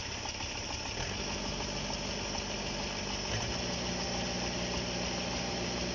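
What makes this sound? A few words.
tractor engine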